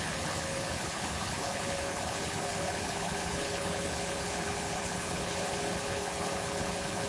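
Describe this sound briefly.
GE CF34-8E turbofan of an Embraer E175 running on the ground during a maintenance test with its cowlings open: a steady jet hiss with a few faint, steady whining tones.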